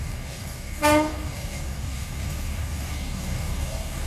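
A locomotive sounds one short toot about a second in: a single note about half a second long, over a steady low rumble.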